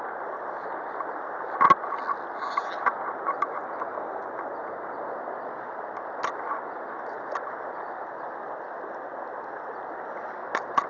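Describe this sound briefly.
Steady rush of a shallow stream's flowing water, with a few light clicks and knocks scattered through it.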